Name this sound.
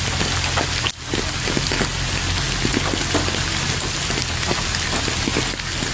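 rain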